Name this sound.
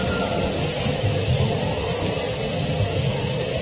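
background hiss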